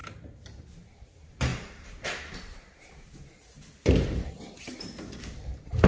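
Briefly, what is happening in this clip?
A handful of sharp knocks and bumps, about five of them.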